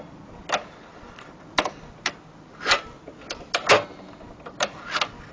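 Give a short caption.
Irregular clicks and knocks from handling a vintage HMV Model 102 portable gramophone's case, lid pocket and fittings.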